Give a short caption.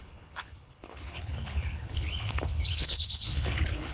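Footsteps of a person walking outdoors over a low rumble.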